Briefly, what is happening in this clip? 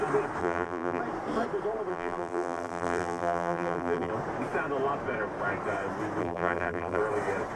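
Talk-radio speech playing on the radio inside a moving vehicle's cab, over steady road noise.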